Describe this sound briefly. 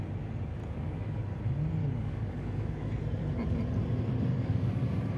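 A car's cabin while driving.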